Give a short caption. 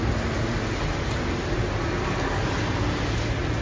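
Steady city street traffic noise: a continuous low rumble of vehicles with an even hiss over it.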